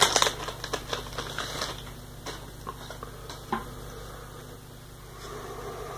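Foil wrapper of a Pokémon TCG booster pack being torn open and crinkled by hand: a run of crackles in the first two seconds, then a few scattered clicks and rustles.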